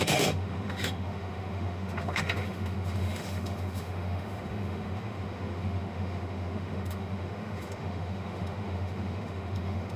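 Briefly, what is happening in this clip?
Steady low hum with a few scattered clicks and knocks.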